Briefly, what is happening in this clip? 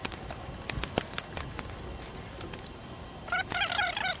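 Small metal clicks and taps of a hex key working a set screw into a shaft coupler, the screw being tightened to hold the coupler on its shaft.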